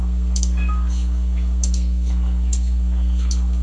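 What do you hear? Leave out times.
Computer mouse button clicks: about a dozen sharp clicks, several in quick pairs, over a steady low electrical hum.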